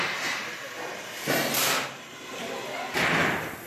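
Three loud slams or bangs of construction work on a building site, about a second and a half apart, with voices faintly in the background.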